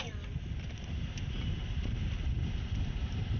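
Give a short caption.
Panasonic air conditioner starting up after its control knob is switched on: a click.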